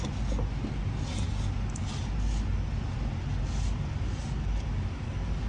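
Steady low hum and rumble of a gel duplicating machine running while warm agar duplicating gel pours from its spout into the flask.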